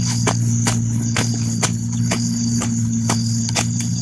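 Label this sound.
hoe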